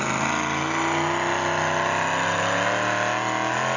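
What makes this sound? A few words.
tractor engine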